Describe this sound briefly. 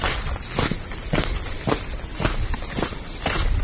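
Footsteps walking at a steady pace on a grassy dirt track, over a steady high-pitched chorus of insects.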